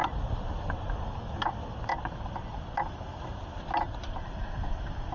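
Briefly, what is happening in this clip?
About ten irregular sharp clicks and knocks.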